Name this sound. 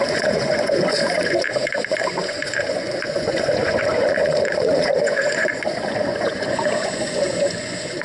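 scuba bubbles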